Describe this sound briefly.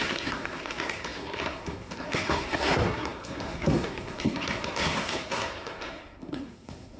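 Packaging being handled: plastic shrink-wrap crinkling and rustling as it is cut and pulled off a long cardboard shotgun box, with cardboard sliding and scraping.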